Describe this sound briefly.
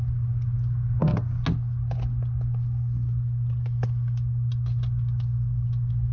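Scraping and knocking of PVC condensate drain pipe and fittings being worked back together by hand.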